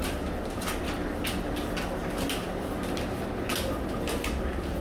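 Steady low hum of the Freshwater class ferry's engines running at the wharf, with light footsteps on the deck about twice a second.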